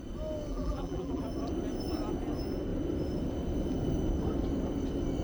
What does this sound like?
Sound effects > Vehicles
Outdoor recording of a tram at the Helsinki Päärautatieasema tram stop. Captured with a OnePlus 8 Pro using the built‑in microphone.
vehicle, rail, tram